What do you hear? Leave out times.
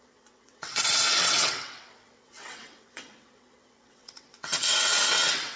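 MIG welder laying tack welds on horseshoe steel.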